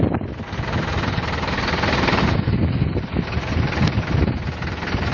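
Blizzard wind buffeting the microphone in uneven gusts over the engines of cars crawling along a snowbound highway, with one sharp click about three and a half seconds in.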